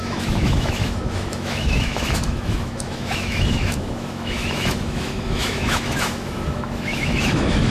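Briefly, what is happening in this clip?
Boat engine idling with a steady low hum, under wind buffeting the microphone.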